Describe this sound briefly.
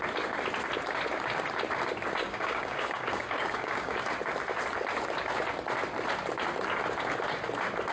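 A small crowd applauding: many people clapping steadily and without a break, a sustained round of applause.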